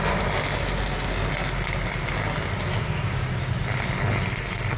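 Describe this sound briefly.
Stick (arc) welding: the arc crackles and sizzles as a coated electrode is run on a steel bar.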